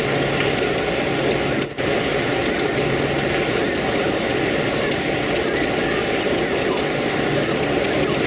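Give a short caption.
Northern cardinal nestlings begging.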